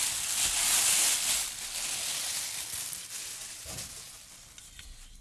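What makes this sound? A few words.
plastic bag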